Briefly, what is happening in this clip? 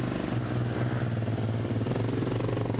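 ATV engines running as quad bikes ride along a dirt trail toward the listener, getting louder as they come near.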